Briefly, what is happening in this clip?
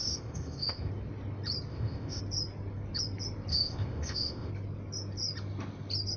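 A flock of waxbills chirping constantly: many short, high, thin calls in quick succession.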